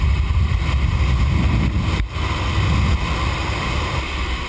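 Wind rushing past the open door of a small jump plane in flight, buffeting the microphone with a heavy low rumble over the aircraft's engine noise. A brief sharp break a little over two seconds in.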